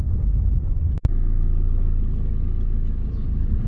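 Car being driven along a road, with a steady low engine and road rumble. The sound drops out completely for an instant about a second in.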